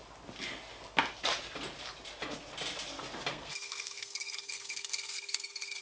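Light knocks, clinks and rustling of a road bike being handled and wiped down with a cloth. About two-thirds of the way through the background drops away abruptly, leaving quieter ticks over a faint steady hum.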